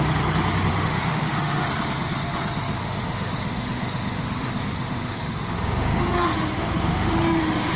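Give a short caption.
Kubota GB200 compact tractor's diesel engine running steadily while it drives a rear-mounted PTO mulcher cutting tall green manure.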